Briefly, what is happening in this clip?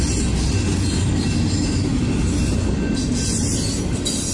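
Double-stack intermodal well cars of a freight train rolling past close by: a steady rumble of steel wheels on rail, with a thin, steady high-pitched wheel squeal and stretches of louder high-pitched hiss coming and going.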